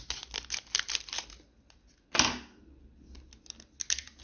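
Foil wrapper of a Magic: The Gathering booster pack crinkling as it is handled and torn open. Quick crackles come first, then a single louder rip about two seconds in, and more crinkling near the end.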